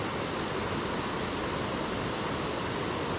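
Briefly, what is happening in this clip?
Steady rushing of a small creek cascading over rocks, an even, unbroken water noise.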